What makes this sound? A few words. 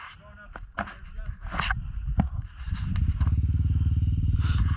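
motorcycle engine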